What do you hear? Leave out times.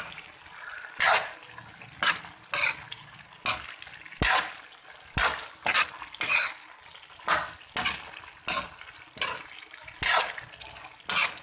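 A metal ladle scraping and knocking against a metal wok while stirring pork menudo.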